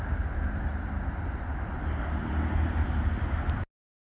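Wind buffeting the microphone: a steady low rumble with a faint hiss, which cuts off suddenly near the end.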